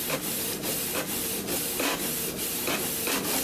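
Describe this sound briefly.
Home inkjet printer printing a page.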